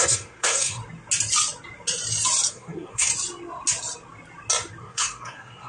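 Metal spatula scraping and clanking against a stainless-steel wok while stir-frying eggplant and vegetables: about ten sharp strokes at an irregular pace, one of them a longer scrape.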